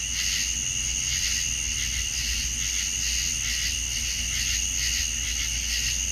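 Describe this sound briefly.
Night insects trilling steadily at two pitches.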